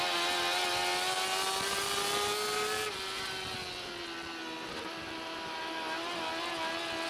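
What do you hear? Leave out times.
Mod Lite dirt-track race car's engine heard from inside the cockpit at racing speed.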